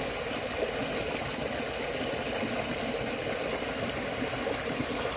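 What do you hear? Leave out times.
Shallow muddy stream rushing steadily over small drops in its clay channel.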